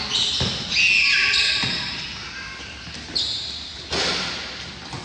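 Basketball bouncing on a hard tiled court in a pickup game, with short sneaker squeaks and running footsteps between the bounces; the sharpest knocks come about a second in and about four seconds in.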